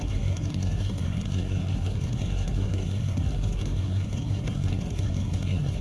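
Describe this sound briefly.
Muscle car engine idling steadily in a large room, a rapid, even low pulsing of firing strokes that never revs up or down.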